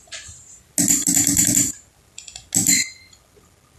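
Clicking at a computer, from a mouse or keys: a quick run of clicks about a second in, then a shorter burst near three seconds.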